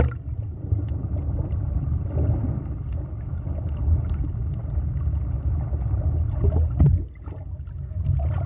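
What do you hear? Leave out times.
Water and bubbles heard through a submerged camera.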